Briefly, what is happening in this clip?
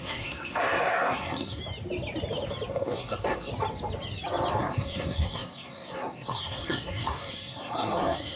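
Chickens clucking on and off, with chicks peeping in high thin chirps.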